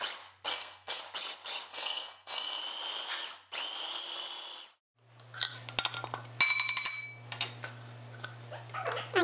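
Small electric food chopper pulsed on and off, its blades chopping walnuts and sunflower seeds. There are a run of short bursts, then two longer ones with a rising motor whine. After that come clicks, scraping and a ringing clink as the chopped nuts are scraped out into a bowl.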